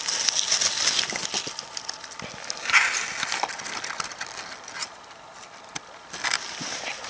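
Dry grass rustling and crackling, with many small clicks, as hands handle a caught grayling lying on it. The rustling eases off briefly about four and a half to five and a half seconds in.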